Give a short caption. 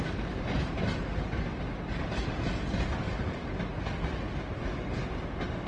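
Spirit of the Outback long-distance passenger train rolling past, wheels clicking over the rail joints.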